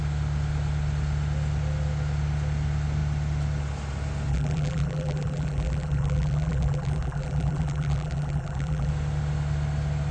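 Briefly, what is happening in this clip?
Tadano ATF 100G-4 all-terrain crane's diesel engine running steadily with a low, even drone as it holds a suspended catamaran.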